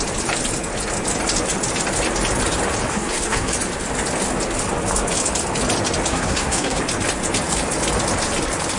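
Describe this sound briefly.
Steady heavy rain falling in a dense patter.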